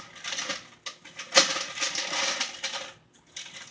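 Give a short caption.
Tissue paper crinkling and rustling as it is unfolded by hand inside a shoebox, in several spells of handling with short pauses between them.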